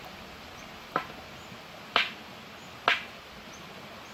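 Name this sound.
stick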